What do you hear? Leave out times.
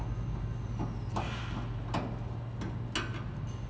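Scattered clicks, knocks and scrapes of the display panel being worked loose from the paper cutter's sheet-metal housing by gloved hands.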